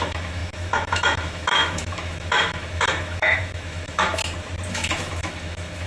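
Raw beef chunks being stirred in a metal pressure cooker with a wooden spoon: a string of about ten irregular knocks and clinks as the spoon and meat strike the pot, over a steady low hum.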